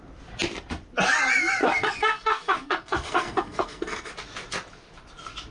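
A person laughing hard in a quick run of short bursts that fades out, after a single sharp click about half a second in.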